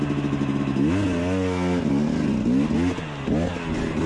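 KTM off-road motorcycle engine idling, then revved up about a second in and held briefly. Several shorter throttle blips follow as the bike pulls away on a dirt trail.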